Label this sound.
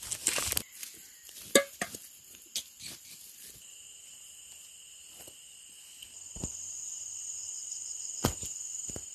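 insects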